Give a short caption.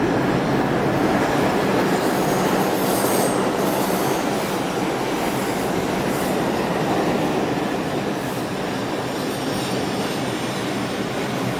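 New York City subway train on the Lexington Avenue line running past at speed: a loud, continuous rumble and rattle of wheels on rail.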